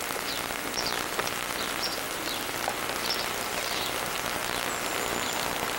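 Outdoor yard ambience: a steady hiss with many faint, short bird chirps scattered through it and a single sharper click about two and a half seconds in.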